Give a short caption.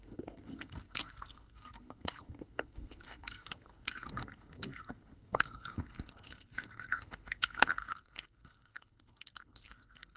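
Close, wet chewing of Fini sour sugar-coated gummy worms into a binaural microphone: sticky mouth clicks, smacks and light crunches of the sugar coating.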